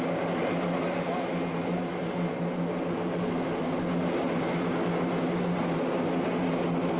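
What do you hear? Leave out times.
Airbus A400M's four TP400-D6 turboprop engines running at low power as the aircraft taxis, eight-bladed propellers turning. It is a steady, loud drone with a deep propeller hum under a broad hiss.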